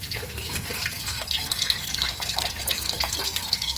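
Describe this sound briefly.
Running water splashing and trickling steadily, with a spatter of small ticks in the rush.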